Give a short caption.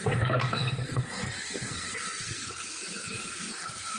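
Roadside street noise: a steady rush of traffic.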